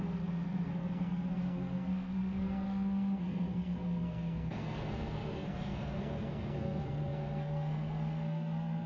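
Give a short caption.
Lamborghini SC63 race car's twin-turbo V8 running at steady revs, a strong engine note that drifts gently up and down in pitch.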